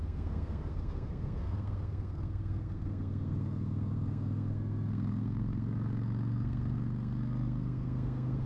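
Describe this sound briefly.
2017 Harley-Davidson Street Bob's Twin Cam 103 V-twin running loud through Vance & Hines Short Shot straight pipes while under way.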